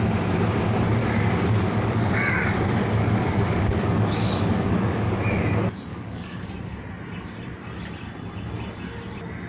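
Steady background hum with a crow cawing two or three times in the first half, and a single sharp click about three and a half seconds in. The hum drops away suddenly about five and a half seconds in, leaving a quieter background.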